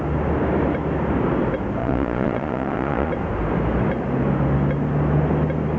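Busy city street traffic, with car engines running as vehicles pass and a low engine hum building from a little past halfway. Faint ticks of an audible pedestrian crossing signal sound at intervals through it, the slow ticking given while the red man shows.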